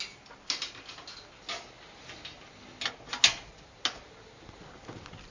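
A series of sharp, irregular clicks and light knocks from the wire-mesh door and latch of a wooden rabbit hutch being handled, the loudest two a little past halfway.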